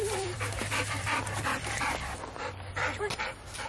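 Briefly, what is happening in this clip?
A dog panting in quick breaths, with a few short whines.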